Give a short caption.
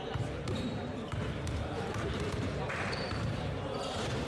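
Several basketballs being dribbled and bounced on a hard sports-hall floor at once, making a steady stream of overlapping, irregular thuds.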